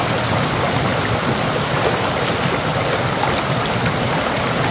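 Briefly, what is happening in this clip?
Released floodwater rushing steadily down a shallow stream channel below a just-unblocked culvert as the flooded pond drains, with a few faint knocks.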